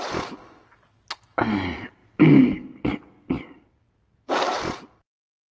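A person's breath and throat noises: a breathy rush, a click, two short throaty voiced sounds and two brief puffs, then another breathy rush about four and a half seconds in.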